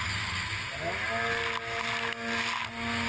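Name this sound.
jet ski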